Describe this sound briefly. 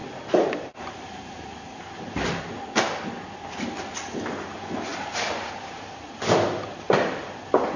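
Irregular knocks and clunks of kitchen handling around a stainless steel cooktop, such as a ceramic ramekin being moved and set down.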